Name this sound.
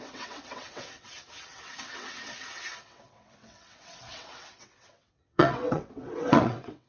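wiping cloth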